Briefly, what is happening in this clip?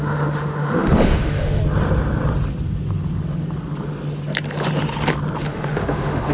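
Bow-mounted electric trolling motor humming steadily.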